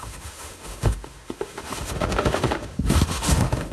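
Cardboard shipping box being opened by hand: flaps pulled back and cardboard rustling, crinkling and scraping in irregular bursts with sharp clicks, loudest past the middle.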